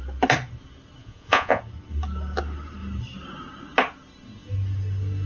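A few sharp plastic clicks, about five spread over several seconds with a close pair about one and a half seconds in, as fingers press and hold the button on top of a MOOSOO robot vacuum, over a faint low hum.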